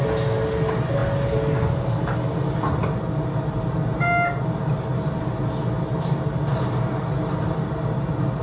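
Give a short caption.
Steady low hum of a Shonan Monorail 5000-series suspended monorail car, heard from inside the driver's cab, as the car departs the station.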